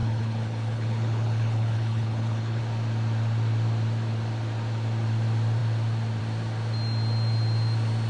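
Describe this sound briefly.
Cessna 310's twin piston engines and propellers droning steadily in cruise descent, heard inside the cockpit.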